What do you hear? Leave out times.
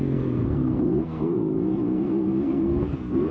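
Motocross bike engine heard from on board while riding a dirt track.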